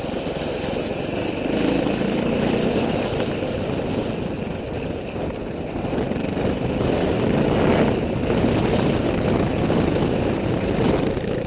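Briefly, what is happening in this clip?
Off-road vehicle engine running under throttle on a rough dirt track, with small clattering knocks.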